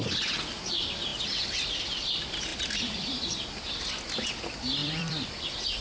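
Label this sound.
cow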